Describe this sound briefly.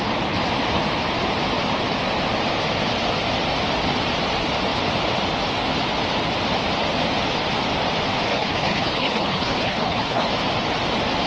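River rapids rushing: a loud, steady wash of whitewater over rocks that never lets up.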